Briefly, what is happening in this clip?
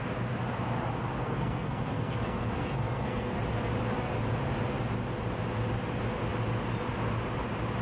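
Gillig 40-foot CNG transit bus with a Cummins Westport ISL G natural-gas engine running as it drives slowly up to the stop, with a steady low hum under constant traffic noise.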